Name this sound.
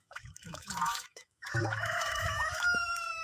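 rooster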